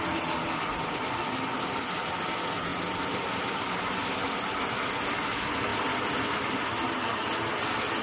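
Print-shop machinery running steadily while printed vinyl wrap film winds onto a take-up roll: an even mechanical hum with a hiss and a faint steady tone, unchanging throughout.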